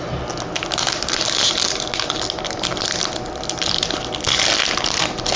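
Foil wrapper of a 2017 Topps Series 1 baseball card pack being torn open and crinkled by hand: a run of crackles and rips that starts about a second in, with the loudest ripping from about four and a half seconds on.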